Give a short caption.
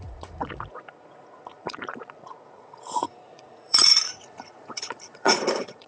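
Someone drinking a cup of coffee.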